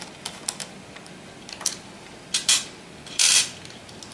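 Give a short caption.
Hand screwdriver driving mounting screws into a hard drive in a NAS drive bay: a scatter of small, quiet metallic clicks and ticks.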